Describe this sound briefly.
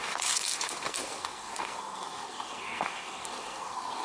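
Heavy canvas swag tent being handled as a person climbs in through its zipped top opening: canvas rustling, zips being worked and footsteps on grass, in several separate bouts.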